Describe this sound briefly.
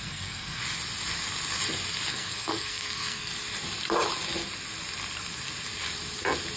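Shredded cabbage and carrot sizzling faintly in a frying pan while a metal spoon stirs them.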